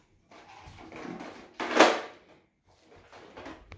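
A toy foam-dart blaster (Nerf gun) being fired: one sharp clack about one and a half seconds in, with softer handling clatter around it and a small click near the end.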